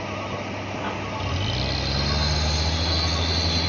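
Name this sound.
diesel engine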